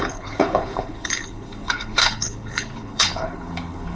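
Folding steel survival shovel clinking and clicking as its head and hinge are handled and the blade is swung open: several sharp metal clinks at irregular intervals.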